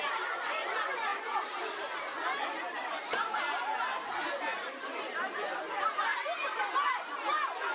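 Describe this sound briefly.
A crowd of schoolchildren chattering and calling out all at once, many overlapping voices in a dense, steady hubbub.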